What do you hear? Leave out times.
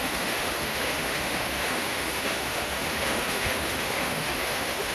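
Steady rain pattering on a corrugated zinc roof, an even hiss.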